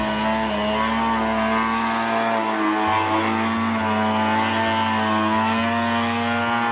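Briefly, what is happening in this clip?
O.S. GT22 single-cylinder two-stroke gasoline engine of an RC Slick 540 aerobatic plane running in flight.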